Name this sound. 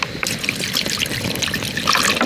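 wind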